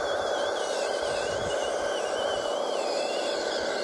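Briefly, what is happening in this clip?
Electric motor and gear drive of a radio-controlled scale ZIL-130 4x4 truck, whirring steadily as it hauls a loaded dump trailer up a gravel slope.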